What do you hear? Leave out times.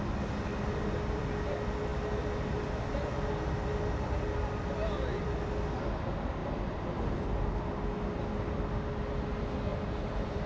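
City street traffic: a steady wash of engine and tyre noise from passing and idling vehicles.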